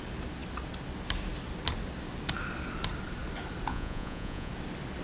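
A handful of faint computer mouse clicks, spaced about half a second to a second apart, over near silence.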